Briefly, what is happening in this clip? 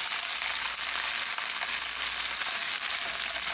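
Asparagus spears sizzling in hot olive oil and garlic in a frying pan on fairly high heat.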